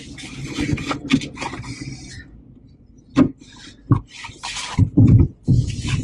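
Rustling and rubbing inside a car cabin, then several sharp knocks in the second half.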